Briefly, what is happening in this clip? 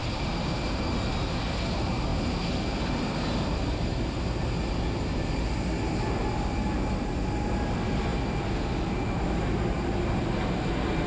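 Steady running noise of a moving vehicle heard from inside, a continuous rumble and hiss with faint hums that drift slightly in pitch.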